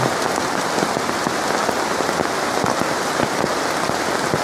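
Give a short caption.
Steady rainfall, an even hiss dotted with many sharp ticks of drops striking leaves and surfaces close by.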